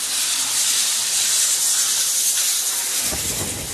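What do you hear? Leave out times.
Heritage train of 36 class steam locomotive 3642 and diesel FL220 approaching and passing close by. A high hiss builds and grows loud as it nears.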